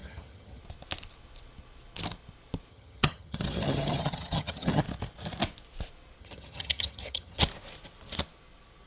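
Packing tape being torn off a cardboard shipping box and its flaps pulled open, with scattered sharp knocks and scrapes of cardboard. The loudest stretch of tearing comes about three and a half seconds in.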